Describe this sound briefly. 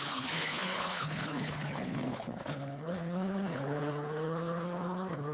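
Rally cars at full throttle in several passes. The engines rev hard, their pitch climbing and dropping again and again through gear changes and lifts.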